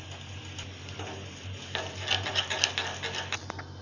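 Steel spoon stirring a cornflour-and-milk slurry in a glass bowl, with irregular light scrapes and clinks, over a steady low hum.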